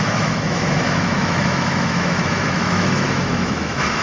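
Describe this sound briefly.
Ford 8600 tractor's six-cylinder diesel engine running steadily at a low idle.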